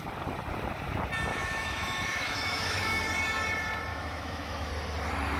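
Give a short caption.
Wind and road rush from a moving motorbike.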